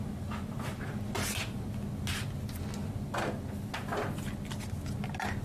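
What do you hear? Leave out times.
Trading cards being handled and sorted: scattered light taps and brief rustles.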